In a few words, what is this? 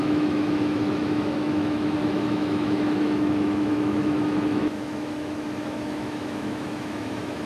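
diesel generator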